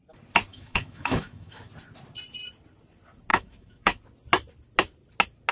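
Hammer blows on a chisel cutting into a wooden charpoy leg: a few knocks in the first second and a half, then a run of six sharp strikes at about two a second in the second half. A short high squeal comes in between.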